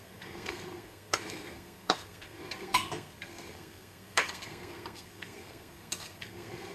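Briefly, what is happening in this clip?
Scattered clinks and taps of a spoon against a ceramic plate while diced potato-and-sausage hash is scooped off a paper-lined baking sheet.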